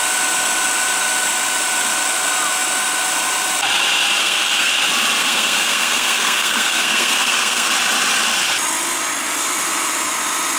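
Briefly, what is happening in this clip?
Kenwood food processor's electric motor running steadily as it purées tomatoes, its whine shifting to a new pitch several times.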